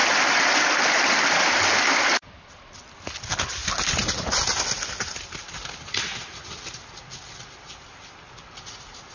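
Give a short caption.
Shallow, low river running over rocks in a riffle, a steady rush of water that grows slightly louder.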